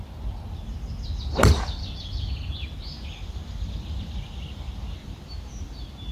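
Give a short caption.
A golf club striking a ball off the tee.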